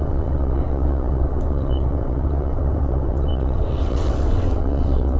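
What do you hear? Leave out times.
2020 Toyota Tundra idling, heard from inside the cab as a steady low rumble under an even blowing hiss. Three faint short beeps come as the head unit's buttons are pressed.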